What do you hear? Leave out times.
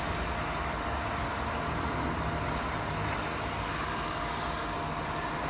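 Toyota 2.5-litre V6 engine idling steadily, heard over the open engine bay.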